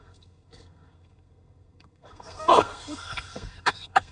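A woman choking and gagging, then coughing in short sharp bursts, starting about two seconds in, with a bean stuck at the back of her throat.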